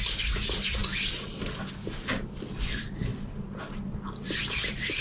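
Chewing a mouthful of buttered homemade bread with a crisp crust, close to the microphone, in irregular bursts of scratchy noise.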